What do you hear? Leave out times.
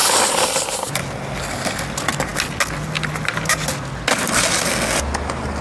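Skateboards rolling on concrete and asphalt, with sharp clacks of tails popping and boards landing. The sound changes abruptly several times from take to take.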